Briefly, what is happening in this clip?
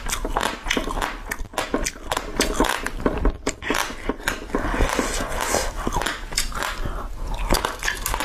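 Close-up crunching and chewing of crispy fried insect pupae, a dense run of sharp, irregular crunches and mouth clicks.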